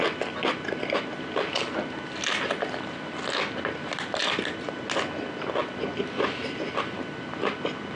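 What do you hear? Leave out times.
A man chewing and biting as he gnaws meat off a large beef rib bone.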